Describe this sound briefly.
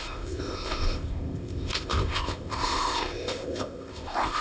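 Paper rustling and scraping as a sewn journal signature is handled and long twine is drawn through its stitching holes, with a few sharp knocks against the tabletop.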